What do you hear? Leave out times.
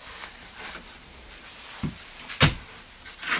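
Hands handling and pressing a metal-backed LCD display panel: faint rubbing with several sharp taps.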